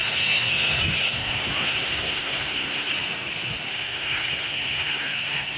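Steady hiss of heavy rain and floodwater running across a street, with a few soft low thumps.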